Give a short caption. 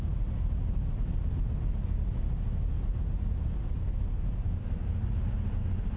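A ferry's diesel engines and funnel exhaust running with a steady low drone, heard from the open upper deck.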